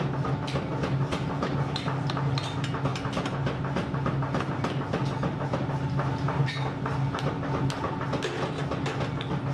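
Power hammer pounding a red-hot steel axe blank in quick repeated blows, about three or four a second, over the steady hum of the machine's motor.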